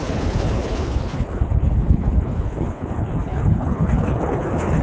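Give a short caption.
Wind buffeting the camera microphone with a heavy low rumble, over small Lake Superior waves washing onto a pebble beach.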